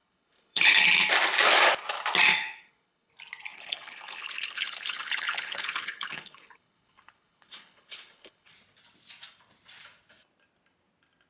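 Tea poured into a glass mug: a steady splashing pour lasting about three seconds. It is preceded, about half a second in, by a loud burst of clatter, and followed by a few light clicks.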